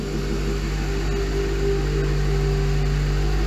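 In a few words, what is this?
diesel engine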